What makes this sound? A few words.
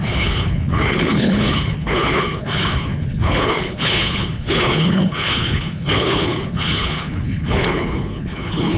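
breathing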